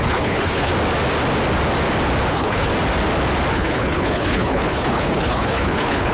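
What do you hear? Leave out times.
Loud, even rushing noise from an RC model plane, picked up by the camera on its wing: propeller and airflow noise during landing and the rollout on grass.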